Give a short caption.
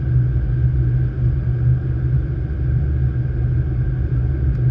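Steady low rumble of airflow and engine noise inside a Boeing 777-200ER flight deck during descent on approach, even in level throughout, with a few faint ticks.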